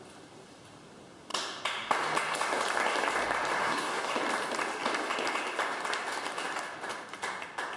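Audience applauding: clapping starts suddenly about one and a half seconds in, stays dense for several seconds and dies away near the end.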